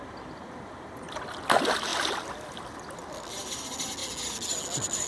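A short splash about two seconds in from a hooked tambacu thrashing at the surface, then a spinning reel on an ultralight rod rasping for about two seconds as the fish is fought.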